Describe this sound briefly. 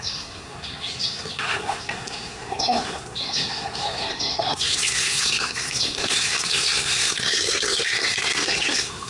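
A metal ladle stirring and scraping a thick lentil-and-meat haleem in a large aluminium pot, in quick clattering strokes.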